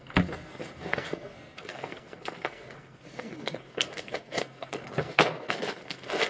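Gift-wrapping paper crinkling and crackling as a wrapped present is handled and cut open with scissors, in many small irregular rustles.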